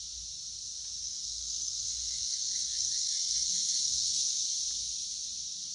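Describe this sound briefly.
Brood X periodical cicadas singing in a dense chorus.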